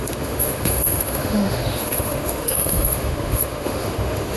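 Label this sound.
room noise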